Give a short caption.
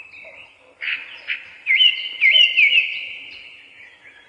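Songbirds singing: a run of chirps and quick trills, some loud and sharp.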